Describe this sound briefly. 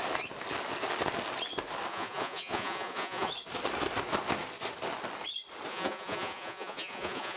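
Chihuahua biting and shaking a foil (Mylar) balloon: continuous loud crinkling and crackling of the foil, full of sharp clicks, with brief high squeaks now and then.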